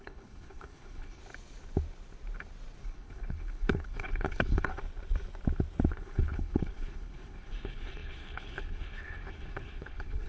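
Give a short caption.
Wind rumbling on a paraglider pilot's body-worn camera microphone, with irregular knocks and footfalls from the takeoff run.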